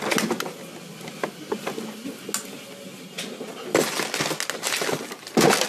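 Sheet of paper being handled and creased on a table: scattered sharp taps and short rustles, the loudest about three and a half and five and a half seconds in.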